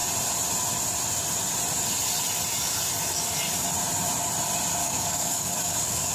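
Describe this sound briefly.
Belt-driven vertical band saw running steadily as a log is fed through its blade, a constant high hiss over a steady hum.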